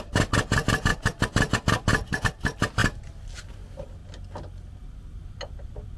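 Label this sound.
hydraulic pump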